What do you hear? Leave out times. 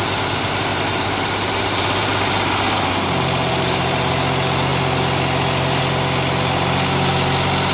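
Sonalika DI 750 tractor's diesel engine running steadily while its hydraulics tip the trailer to dump a load of soil, the engine note shifting a few times.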